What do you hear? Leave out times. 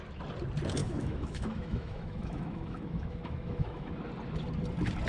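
Wind rumbling on the microphone in a small aluminium fishing boat.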